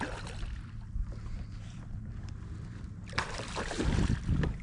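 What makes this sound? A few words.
fish splashing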